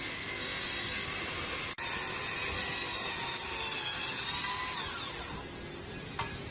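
Circular saw cutting through a thick solid-wood slab with a loud, high-pitched cutting noise. About five seconds in, the motor's pitch falls as the blade winds down, and a sharp click follows about a second later.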